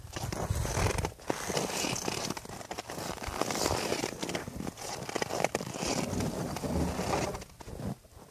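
Crunching and rustling footsteps of a horse and handler on packed snow, irregular, dying away near the end.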